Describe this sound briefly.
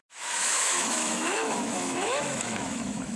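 Ferrari Enzo's V12 accelerating.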